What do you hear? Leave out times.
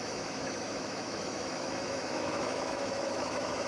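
JCB 3DX backhoe loader's diesel engine running steadily as it works its backhoe arm, with a tractor's engine running alongside. A few short knocks come through.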